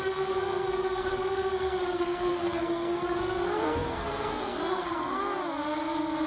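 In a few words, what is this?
quadcopter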